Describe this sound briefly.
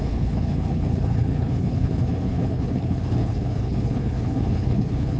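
Steady engine and tyre noise of a vehicle driving at highway speed, heard from inside the cabin.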